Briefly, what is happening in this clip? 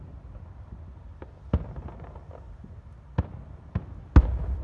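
Aerial firework shells bursting in a display: a dozen or so sharp bangs at irregular intervals.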